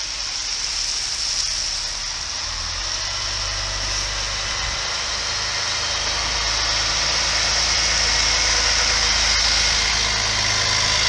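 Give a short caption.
Fire engine's diesel engine running with a steady low rumble that grows louder, and a backup alarm beeping as the truck manoeuvres.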